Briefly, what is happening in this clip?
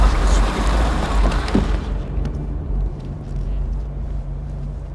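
An Audi saloon's engine and tyres as it slows and pulls up to the kerb.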